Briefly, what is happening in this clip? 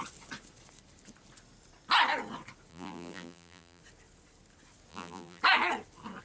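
Puppies barking and growling in rough play, in short separate bursts.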